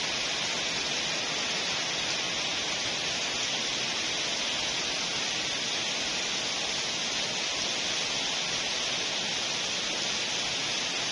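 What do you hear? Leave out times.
Heavy rain pouring steadily onto leaves and foliage, a dense even hiss that doesn't let up.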